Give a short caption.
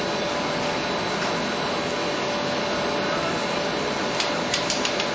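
Plastic film blowing and gravure printing line running.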